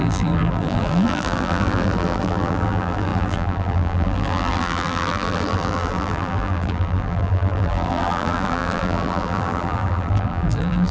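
Plastic wiring-harness connectors and loose wires being handled and plugged together, with a few light clicks, over a steady low hum and slow swells of vehicle noise.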